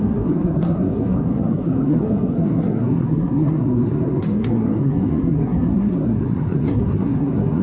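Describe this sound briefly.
Steady low drone of an Airbus airliner's cabin in flight: jet engines and airflow heard from a window seat, with a few faint clicks.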